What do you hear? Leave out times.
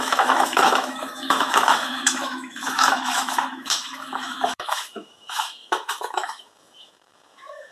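Hands squishing and rubbing raw chicken pieces in a plastic tub, working seasoning into the meat.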